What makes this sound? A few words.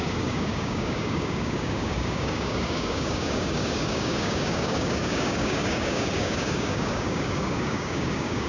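ocean surf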